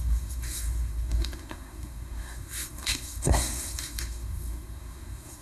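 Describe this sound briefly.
Diamond painting by hand: small sharp clicks and taps as resin drills are picked up and pressed onto the canvas.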